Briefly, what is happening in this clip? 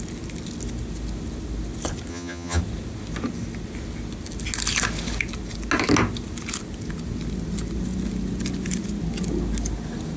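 Slime and soft clay being handled by hand: scattered sticky clicks and peeling pops, bunched into a few clusters, over a faint steady hum.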